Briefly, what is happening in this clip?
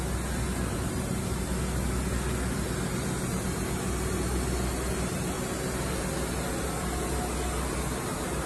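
An engine running steadily: a constant low hum under an even hiss, with no change in speed.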